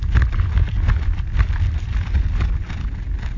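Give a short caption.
Wind buffeting the microphone as a steady low rumble, over the crunch and rattle of bicycle tyres rolling on a gravel trail.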